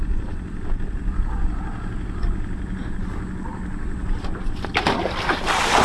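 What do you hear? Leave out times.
Water splashing and sloshing in several bursts.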